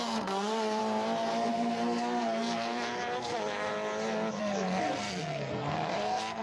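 Rallycross race car engine running hard at high revs, its pitch mostly steady, with a sharp drop in revs and a climb back about five and a half seconds in.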